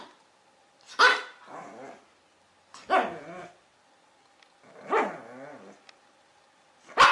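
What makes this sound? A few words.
dog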